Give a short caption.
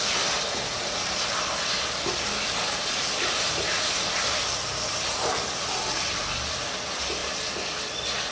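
Chopped tomatoes frying with browned onions and ginger-garlic in hot oil.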